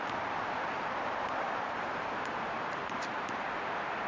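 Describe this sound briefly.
Steady distant city traffic noise, with a few faint, short, sharp ticks scattered through it.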